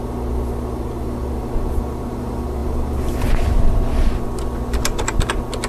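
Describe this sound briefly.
Computer keyboard keys being typed in two quick spells of clicks.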